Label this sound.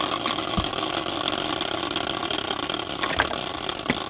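bag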